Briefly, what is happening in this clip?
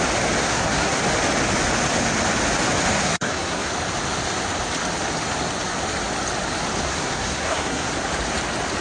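A fast creek rushing and splashing down rock ledges in a small white-water cascade, a steady, full rushing noise.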